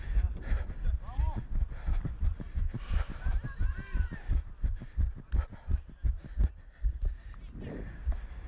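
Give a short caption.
Footfalls and jolts of a player running on artificial turf, picked up by a camera worn on the body: a rapid, uneven series of low thumps.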